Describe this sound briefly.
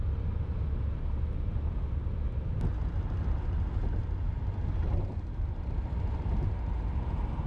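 Steady low rumble of a moving vehicle, unbroken throughout.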